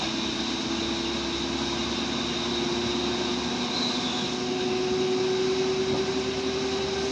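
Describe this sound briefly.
ALn668 diesel railcar's underfloor engine working hard as the railcar picks up speed, its note rising slowly and steadily.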